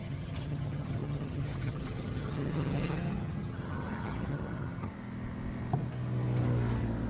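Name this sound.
road traffic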